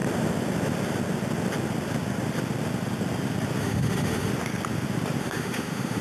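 Inflatable bounce-house blower running, a steady rush of air, with a few sharp clicks of handling, the sharpest one near the end.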